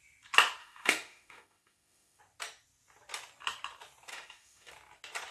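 Small hard plastic toy pieces and a plastic toy truck being handled: irregular clicks and knocks, the two loudest about half a second apart near the start, then lighter taps.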